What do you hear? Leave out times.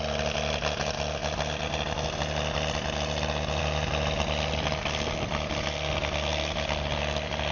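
Old motor grader's engine running steadily, its pitch drifting slowly up and down.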